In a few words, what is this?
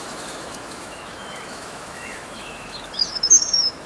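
birds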